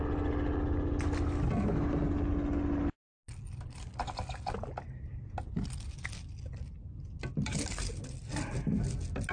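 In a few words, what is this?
fishing reel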